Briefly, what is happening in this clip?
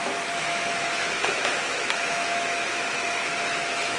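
Steady running noise inside a monorail passenger car.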